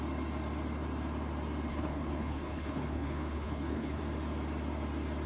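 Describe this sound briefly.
Compact tractor engine running steadily as the tractor drives along slowly, heard up close from on the tractor.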